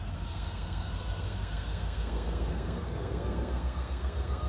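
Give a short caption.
CSX six-axle diesel locomotive moving slowly at the head of a high-and-wide load train.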